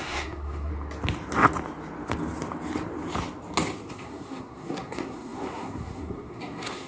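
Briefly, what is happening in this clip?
Stiff paper and card rustling and flapping as the flaps and pages of a handmade scrapbook card are opened and turned.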